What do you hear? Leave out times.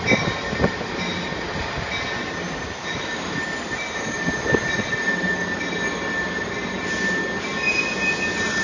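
Caltrain diesel locomotive and bilevel gallery coaches passing close below, the wheels rumbling over the rails with a thin, high wheel squeal.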